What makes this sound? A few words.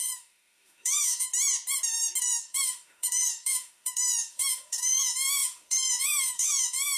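squeak toy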